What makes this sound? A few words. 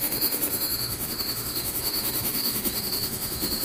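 pencil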